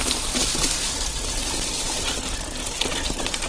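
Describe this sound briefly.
Mountain bike ridden on a wet, rooty forest trail, heard from an action camera on the bike or rider. The tyres roll over mud and roots.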